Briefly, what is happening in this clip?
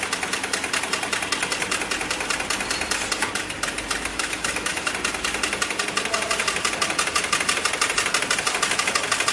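HIGHTEX heavy-duty industrial sewing machine running at a steady speed, stitching through layered sling webbing, its needle and feed mechanism clattering in a fast, even rhythm over the hum of its belt-driven table motor.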